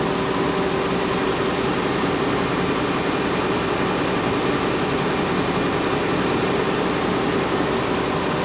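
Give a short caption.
Steady drone of a running web offset press and pressroom machinery under a hiss.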